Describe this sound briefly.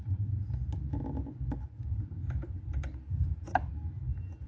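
Scattered light clicks and rattles of plastic air-filter box parts and fasteners being handled and fitted on a Honda Dream 110 motorcycle, with one sharper knock, over a low, uneven rumble.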